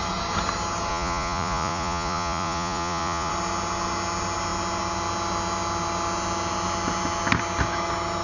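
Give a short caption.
Ace electric heat gun running steadily, its blower motor humming, as it heats a lead jig head for powder painting.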